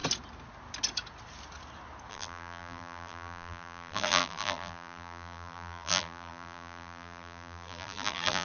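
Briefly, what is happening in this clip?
Plastic cling wrap crinkling and rustling as it is peeled back from a tub of liquid, with scattered clicks and knocks of wet plastic computer case parts being handled, over a steady low rumble.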